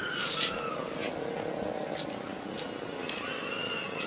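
Short wet clicks and smacks of people chewing food eaten by hand, with faint, long, drawn-out animal calls in the background, one in the first second and another near the end.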